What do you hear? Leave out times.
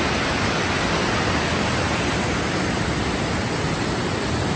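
Mountain waterfall cascading down rock: a steady, even rush of water.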